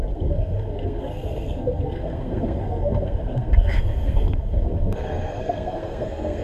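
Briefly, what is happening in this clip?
Underwater ambience picked up through a camera housing.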